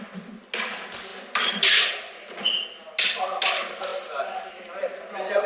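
Sword blades clashing in a fencing exchange: a run of sharp strikes, about five in the first three and a half seconds, one of them ringing briefly, mixed with thuds of feet on a wooden floor.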